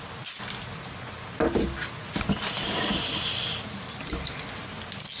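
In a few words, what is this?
spray can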